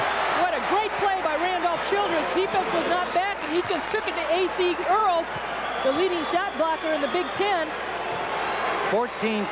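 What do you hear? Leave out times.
Arena sound of a live basketball game: a steady murmur of crowd voices.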